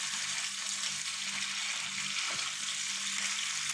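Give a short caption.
Chicken pieces sizzling in hot oil in a frying pan as they brown, a steady hiss, with a couple of faint knocks.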